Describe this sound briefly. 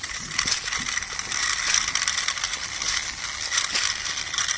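Small plastic toy tractor and trailer rolling over gritty dirt: a steady rattling and crunching of the wheels on grit, full of fine clicks.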